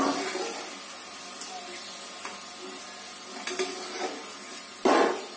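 Hot oil sizzling steadily in a deep kadai as a wire spider strainer lifts fried pieces out. A few light clicks come a little before the end, then one sharp, loud knock about four and a half seconds in.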